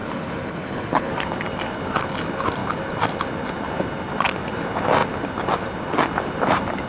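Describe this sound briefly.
Close-miked chewing and wet mouth sounds of a person eating chicken biryani, a steady run of irregular crackly clicks and smacks.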